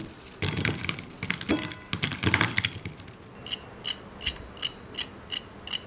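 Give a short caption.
Crisp fried chicken popcorn pieces tumbling out of a wire mesh strainer onto a ceramic plate: irregular light clatters and taps.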